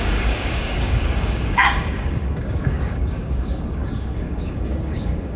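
A dog barks once, sharply, about one and a half seconds in, over a steady outdoor hiss; a few faint short calls follow.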